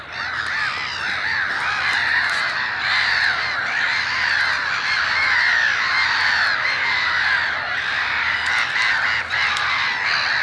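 A large flock of birds calling together: a dense, steady chorus of many overlapping calls with no single bird standing out.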